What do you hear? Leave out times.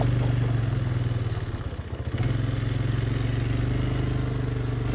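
Polaris Magnum 500 ATV's single-cylinder four-stroke engine running steadily under way.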